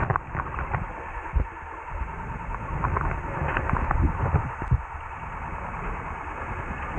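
Muffled underwater noise picked up by a camera in a waterproof housing: a low, uneven rumble of moving water with scattered short knocks.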